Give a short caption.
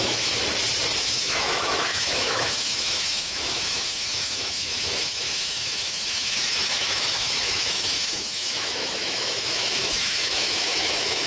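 High-pressure spray wand of a self-serve car wash jetting water onto a car's roof: a steady hiss of water spray that changes in tone now and then as the jet moves.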